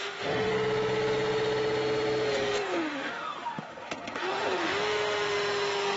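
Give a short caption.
Battery-powered Hurst eDraulic 3 hydraulic rescue tool running its motor and pump with a loud steady whine.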